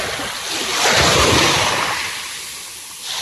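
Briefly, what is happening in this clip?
Sea waves breaking and washing in.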